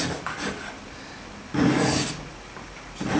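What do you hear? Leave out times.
Hand sanding on the sapele mahogany body of a homemade Japanese kanna plane, with sandpaper held in the fingers.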